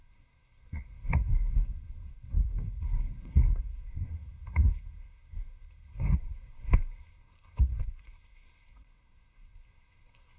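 Kayak being paddled: a run of irregular paddle strokes with splashing and knocks. It starts about a second in and stops about eight seconds in.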